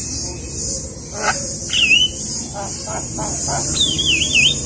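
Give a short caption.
Javan myna (jalak kebo) singing in long, rapid runs of clicks, whistled glides and harsh chattering notes, over a steady high hiss.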